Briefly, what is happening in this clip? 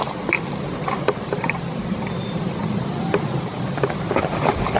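Footsteps through forest undergrowth, with irregular small cracks and snaps of twigs and brush underfoot.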